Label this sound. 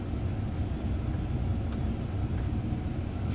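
bus engine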